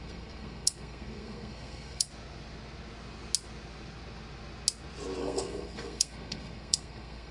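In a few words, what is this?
electric fence charger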